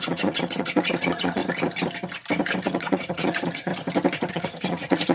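Fork beating raw eggs in a mixing bowl: rapid, steady clicking of the tines against the bowl, with a brief pause about halfway through.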